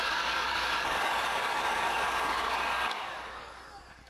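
Electric heat gun blowing steadily while heating the end of a spiral-reinforced PVC hose, then switched off about three seconds in, its fan running down.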